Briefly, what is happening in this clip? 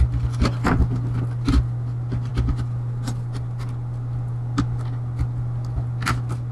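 Scattered plastic clicks and knocks as a laptop's palmrest cover is set onto the base and handled, over a steady low hum.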